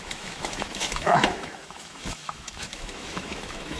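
Mountain bike riding over a dirt forest trail: irregular clicks and knocks from the bike rattling and the tyres running over stones and roots, with one louder, fuller sound about one and a half seconds in.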